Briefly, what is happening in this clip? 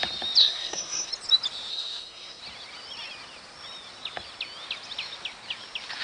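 A flock of marreca ducks calling with many short, high whistled notes.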